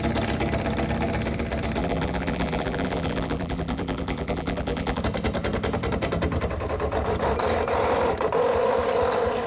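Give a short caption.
1989 Laboratorní Přístroje Praha XY4160 pen plotter's motors running as the pen arm sweeps across the paper drawing curves. It makes a continuous mechanical buzz whose pitch shifts as the moves change, with a few sharp clicks.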